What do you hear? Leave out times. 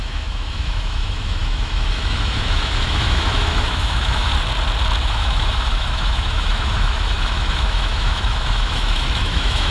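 Motorcycle riding at road speed: a steady rush of wind on the microphone over the engine running evenly, with no gear changes or revving.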